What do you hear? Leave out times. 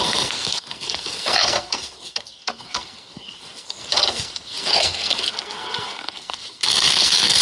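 Scuffing and crackling of a person moving on dry leaves, twigs and stones while handling a fallen motorcycle, with scattered knocks and clicks. The engine is off.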